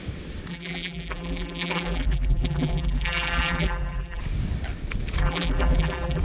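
Wind buffeting the action camera's microphone as a skier runs down a groomed piste, with skis hissing over the snow. A louder scrape of the ski edges comes about three seconds in, during a turn.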